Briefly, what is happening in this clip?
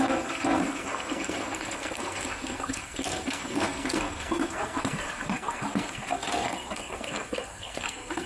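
Short, irregular farm-animal grunts and calls, mixed with scattered knocks and clatters.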